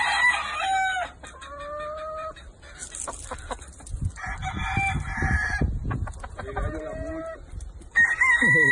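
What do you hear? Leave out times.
Roosters crowing several times.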